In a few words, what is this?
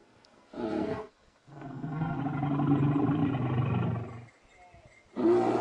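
animal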